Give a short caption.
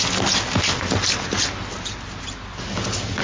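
Footsteps crunching through dry brush and twigs, with crackling and snapping.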